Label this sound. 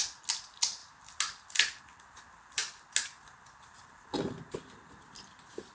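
puri shells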